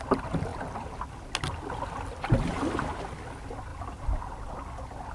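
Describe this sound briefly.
Paddling a plastic folding kayak: irregular paddle strokes splashing and water slapping against the hull.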